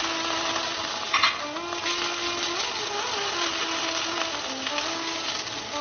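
Fresh coriander and mint leaves sizzling in hot oil with onions and green chillies in a cast-iron wok, stirred with a spatula. A steady loud sizzle, with a brief knock of the spatula on the pan about a second in.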